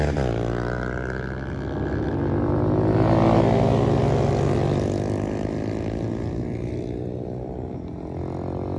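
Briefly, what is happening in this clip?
Sport-bike engines racing past one after another, revving high, their pitch rising and falling as each bike approaches and goes by. The sound swells several times.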